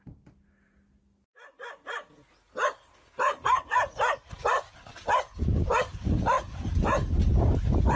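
A dog barking over and over, about two or three barks a second. The barks are faint at first and loud from about three seconds in. A low rumbling noise starts under the barks about halfway through.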